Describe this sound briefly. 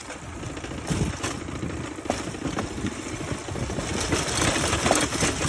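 Rail bike's steel wheels rolling along the railway track: a steady rumble broken by frequent sharp clicks and knocks at irregular intervals.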